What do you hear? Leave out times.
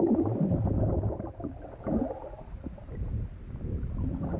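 Muffled underwater rumbling and gurgling of sea water surging over rocky shallows, picked up through a GoPro's waterproof housing. It is deep and dull and swells and ebbs unevenly.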